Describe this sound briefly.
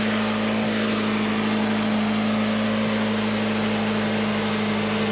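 Engine-driven garden mulcher (chipper-shredder) running at a steady speed, a constant low hum with its overtones over a noisy whirr.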